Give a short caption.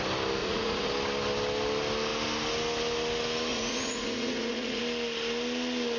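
Turbocharged diesel pickup engine at full throttle pulling a weight sled.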